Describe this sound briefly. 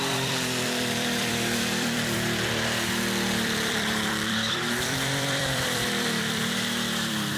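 Car engine revving hard during a burnout.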